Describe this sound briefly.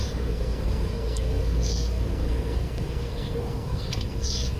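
A steady low rumble, with light clicks and rattles from the Cascade ultralight camp chair's folding aluminium pole frame being handled and fitted together.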